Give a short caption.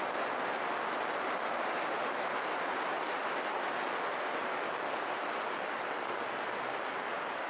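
Steady rain falling on wet cobblestone paving.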